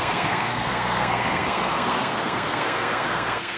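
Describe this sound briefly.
Road traffic passing on a wet road: steady tyre hiss on the wet pavement with engine rumble.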